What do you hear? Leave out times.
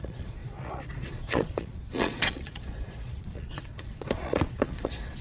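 Trimming blade cutting through an overgrown donkey hoof, a short sharp crack with each cut into the horn.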